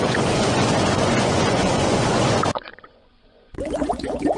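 Choppy water sloshing and splashing against a camera held at the surface, a steady wash of noise that cuts off suddenly about three seconds in. Near the end come underwater bubbling gurgles, quick short rising pops several times a second.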